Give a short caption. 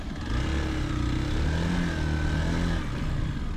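Hero Xpulse 200 motorcycles running and revving, the engine note rising and falling again and again as the bikes are worked hard off-road.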